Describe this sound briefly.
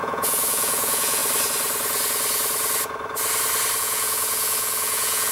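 Airbrush hissing as it sprays primer at about 22-23 psi through a 0.3 mm needle.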